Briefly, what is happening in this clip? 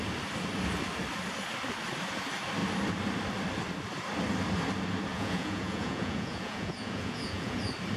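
A freight train of open coal wagons, loaded with coal, rolling steadily past at speed: the loud, continuous noise of steel wheels running on the rails.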